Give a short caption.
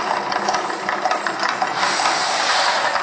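Flame jets and fountains of the Mirage volcano show.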